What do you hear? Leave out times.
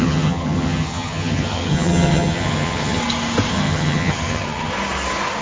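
Dyson cordless stick vacuum with a laser floor head running steadily: a rush of air with a thin high whine as it is pushed over hard floor and a rug.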